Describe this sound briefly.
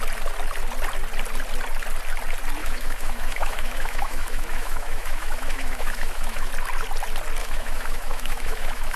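Steady rush of running water, like a stream, over a constant low hum, with a fast, even pulsing in loudness.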